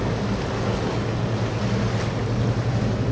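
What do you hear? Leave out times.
Powerboat engines droning as a boat runs through the inlet, with the hull's spray and the chop washing around it and wind buffeting the microphone.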